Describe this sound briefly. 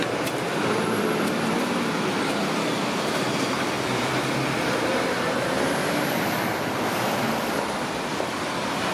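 Road traffic: cars driving over a level crossing close by, with steady engine and tyre noise.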